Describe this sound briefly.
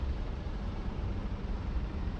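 City street traffic.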